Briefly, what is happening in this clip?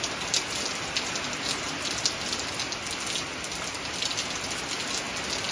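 Steady rain: a constant hiss dotted with many small drop ticks, with a few louder drops standing out.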